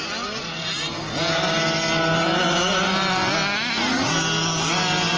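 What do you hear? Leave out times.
Gas-powered large-scale RC cars' small two-stroke engines revving as they race past, their pitch rising and falling again and again with the throttle.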